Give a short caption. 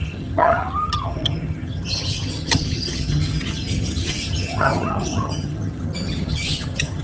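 Birds chirping and trilling, with a few sharp clicks along the way.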